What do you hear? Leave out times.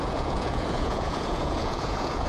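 Steady rushing of water churning out of a canal spillway, with wind buffeting the microphone in a fluttering low rumble.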